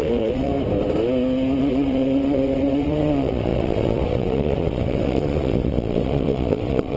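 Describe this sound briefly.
2001 Honda CR500's single-cylinder two-stroke engine being ridden hard, its pitch climbing and dropping again and again as the rider runs through the gears.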